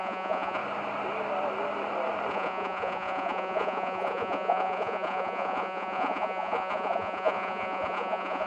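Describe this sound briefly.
Tecsun PL-600 shortwave receiver on the 10 m amateur band in SSB mode: steady hiss and static with a weak, garbled single-sideband voice of a distant ham station calling CQ DX, over a steady low hum.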